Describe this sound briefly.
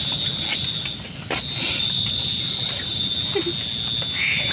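Night forest chorus.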